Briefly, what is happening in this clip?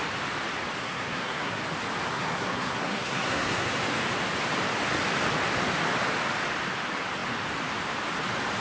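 Steady rushing of wind and water past a moving motorboat's bow, heard through the boat-mounted camera's microphone. It swells and eases a few times.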